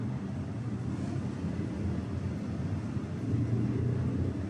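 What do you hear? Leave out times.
City road traffic as a steady low rumble, with no single vehicle standing out.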